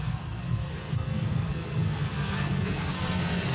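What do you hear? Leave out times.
A steady low rumble, much like a running engine, that slowly grows louder, with a few faint clicks.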